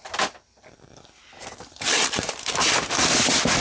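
A light knock about half a second in, then from about halfway on a loud crinkling and rustling of packing material being handled.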